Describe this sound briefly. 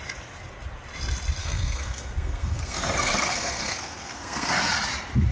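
Wind buffeting the microphone on an open ski slope.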